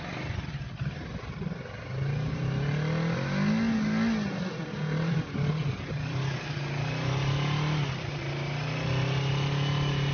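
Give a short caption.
Kawasaki Z650 parallel-twin motorcycle engine revved in short blips.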